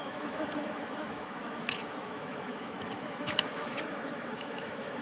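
Knife blade clicking and scraping against rock and wax while cutting out a wild Asian honeybee (Apis cerana) comb, a few sharp clicks, the loudest about two thirds of the way in. Under it runs the steady hum of the bees.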